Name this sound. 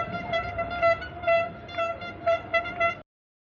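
horn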